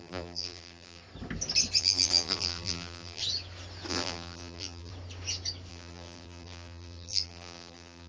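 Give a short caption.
Lovebirds in an aviary chirping in short flurries several times, with wings flapping and scattered knocks and rattles from the nest boxes being handled. A faint low steady hum runs underneath.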